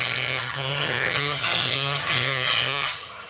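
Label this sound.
motorcycle engine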